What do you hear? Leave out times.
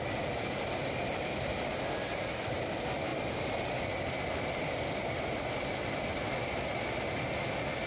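Homemade turbojet engine running.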